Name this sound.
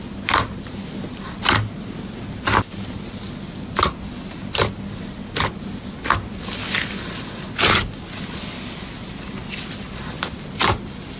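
slime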